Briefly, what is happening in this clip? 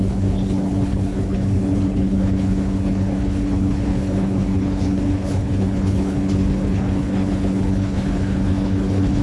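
Steady hum and low rumble inside an electric tram car, with a constant two-tone drone throughout.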